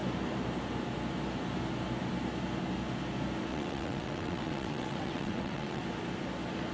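Steady rushing background noise with a faint steady hum, even in level, with no clear voices or impacts standing out.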